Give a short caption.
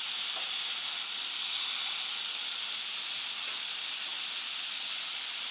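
Raw burger patties sizzling on the hot grill grate of a Ninja Foodi Smart XL Pro indoor grill.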